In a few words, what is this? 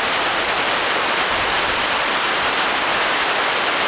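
waterfall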